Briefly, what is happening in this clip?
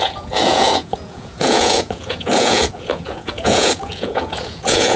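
Loud slurping of instant noodles eaten with chopsticks.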